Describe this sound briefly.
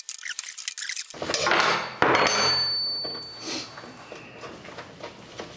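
A ratcheting wrench clicks rapidly as it turns a bolt on a Kubota BX snowblower's auger housing, working it loose.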